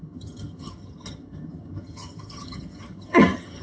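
Thin wasabi-flavoured chips being bitten and crunched, as short crisp crackles. About three and a half seconds in comes a brief vocal sound falling in pitch, louder than the crunching.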